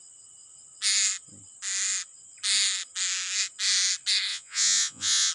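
Young male blue-crowned hanging parrot held in the hand, giving a run of harsh, shrill screeches, about two a second, starting about a second in, over a steady high buzz of insects.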